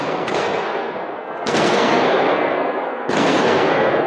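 Bursts of automatic gunfire echoing through a large indoor hall, a dense continuous rattle with fresh loud bursts breaking in about half a second, one and a half seconds and three and a quarter seconds in.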